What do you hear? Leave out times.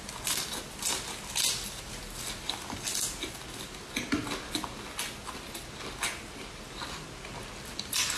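Close-miked biting and chewing of spiral-cut fried sausages: irregular sharp crisp clicks with softer wet mouth sounds between them.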